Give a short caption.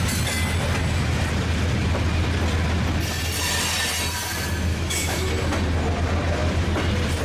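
Covered hopper cars of a slow freight train rolling past close by: a steady rumble of wheels on rail.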